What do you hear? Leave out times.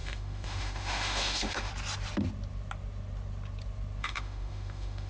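Handling sounds of a Hasselblad 905 SWC camera being unboxed: cardboard and packaging scraping and rustling.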